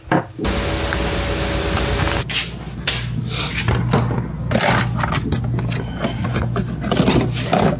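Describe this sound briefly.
Small objects being handled in a small room: a sharp click.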